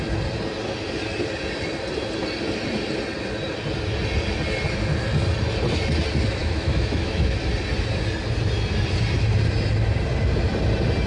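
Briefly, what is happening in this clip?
Long freight train's cars rolling past, a steady rumble of steel wheels on rail with clicking over the rail joints.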